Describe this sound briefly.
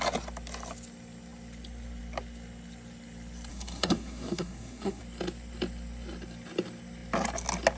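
Soft freezer frost being scraped by hand, crunching and crackling in several short bursts with pauses between, over a steady low hum.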